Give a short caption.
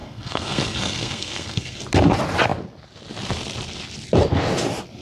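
Gloved hands crushing and crumbling reformed gym chalk in a tray.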